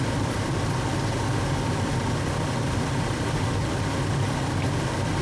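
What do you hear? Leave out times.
A steady low mechanical drone, like a motor or fan running continuously.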